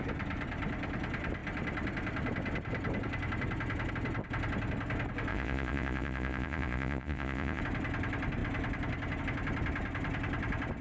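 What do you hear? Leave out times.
Motorboat engine running steadily at an even speed, a continuous drone without pauses.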